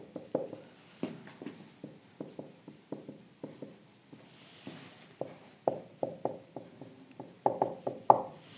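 Marker pen writing on a whiteboard: a run of short, irregular squeaks and taps as letters are drawn, with a brief pause about halfway through.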